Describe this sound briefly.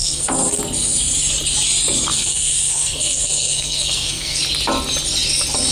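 Coconut-milk cassava-leaf stew simmering in a wok, with irregular little pops and clicks from the bubbling. Chickens call in the background a few times.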